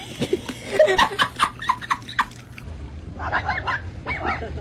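Dogs barking: a quick series of short, sharp barks in the first half, then from about three seconds in a run of high, wavering yips.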